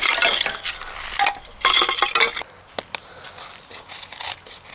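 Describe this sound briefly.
A knife shaving curls of wood off a stick of kindling.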